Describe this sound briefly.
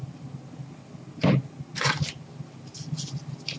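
Upper Deck SP Authentic hockey cards and packs being handled: a quiet background broken by a few sharp clicks and taps.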